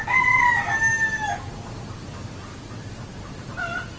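A bird's drawn-out call lasting about a second and a half, with a short, fainter call near the end.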